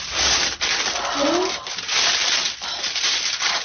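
Paper wrapping being torn open and pulled off, crinkling and rustling on and off.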